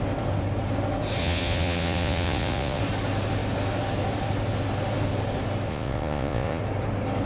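ChS4t electric locomotive moving slowly at a station with a steady electrical hum. About half a second in, a loud hiss starts and lasts about five seconds, then dies away.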